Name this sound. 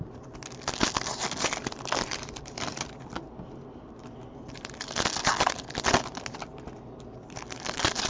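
foil wrapper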